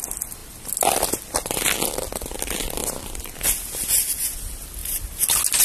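Rustling and crunching handling noise with a few sharp knocks near the end: footsteps on sand and fishing tackle (rod and landing net) being handled while a fish is landed.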